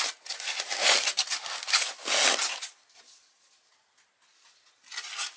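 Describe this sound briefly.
Abrasive rubbing by hand: rapid, irregular rasping strokes of the kind made by sanding, filing or wire-brushing.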